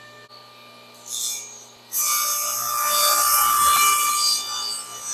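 Table saw blade cutting through a hardwood picture-frame piece on an angled crosscut sled for a mitre. A short scrape about a second in, then a loud rasping cut with a steady whine starting about two seconds in and lasting about two and a half seconds before it tails off.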